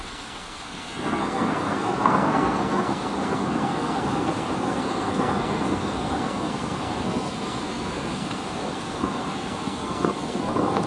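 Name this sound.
thunderstorm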